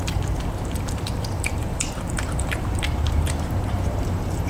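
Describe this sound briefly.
Stray cats eating wet canned cat food.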